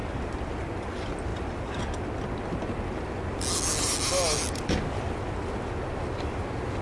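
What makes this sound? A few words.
fishing reel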